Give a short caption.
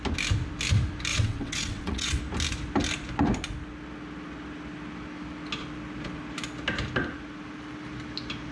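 Hand ratchet wrench clicking in quick runs as a bolt at the rear brake is worked, with pauses between the runs. A steady low hum sits underneath.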